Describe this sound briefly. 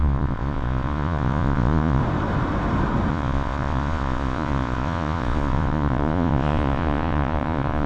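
Ferrari SF90's twin-turbo V8 with a Novitec sport exhaust, heard from inside the cabin, holding a steady note.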